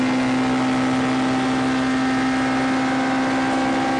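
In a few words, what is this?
race car engine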